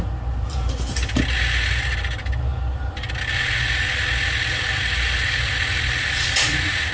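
Gauge needle stepper motors of a Volvo VNL truck instrument cluster buzzing as the gauge self-test sweeps all the needles, in two stretches with a short break between. Sharp clicks about a second in and near the end.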